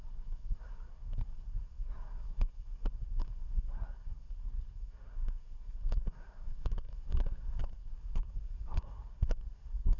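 Heavy breathing and footsteps on rough ground, picked up by a body-worn camera: a breath about every second and a half over a low rumbling thud and scattered clicks as the camera knocks and rubs with each stride.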